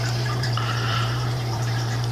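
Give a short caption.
Water trickling and bubbling in a home aquarium, coming and going in small surges, over a steady low hum.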